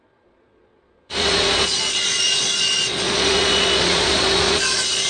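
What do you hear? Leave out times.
Table saw cutting a small piece of wood.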